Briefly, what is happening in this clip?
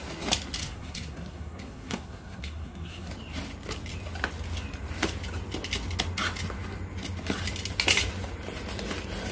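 Parcel being unpacked by hand: black plastic wrapping rustling and tearing, packing tape being cut with a utility knife, and cardboard flaps scraping open, heard as scattered clicks and rustles. A low steady hum runs beneath.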